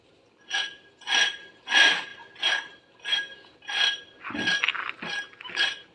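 A dog snuffling and huffing in short, noisy breaths close to the microphone, about ten in a row, starting about half a second in.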